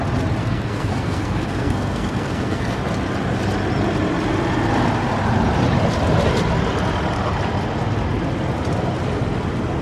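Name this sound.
engine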